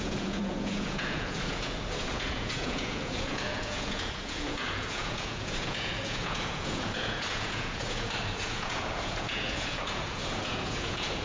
Sound effects > Human sounds and actions
Male footsteps walking in flip-flops on a tiled floor, then coming to a halt. Echoey ambience. The Zoom H2essential recorder was used to record this sound.